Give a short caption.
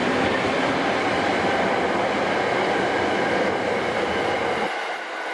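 A long train of yellow track-maintenance hopper wagons rolling past close by: steady, loud wheel-on-rail running noise.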